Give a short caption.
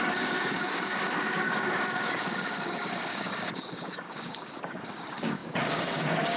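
Aerosol spray paint can spraying. A long steady hiss comes first.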